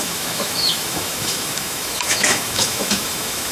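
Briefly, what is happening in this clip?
Scattered light metal clicks and clinks of tools and U-joint parts being handled at a bench vise.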